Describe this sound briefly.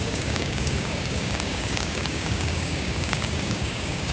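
Steady rain falling on wet paving, an even hiss scattered with fine drop ticks.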